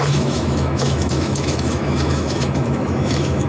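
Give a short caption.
Tarot cards being handled on a cloth: slid and picked from a fanned deck and laid down, making faint scattered swishes and light snaps.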